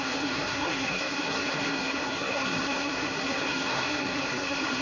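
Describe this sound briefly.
Freight train of hopper wagons rolling steadily past on a curve: a continuous rumble of wheels on rail with a steady whine of wheel squeal over it.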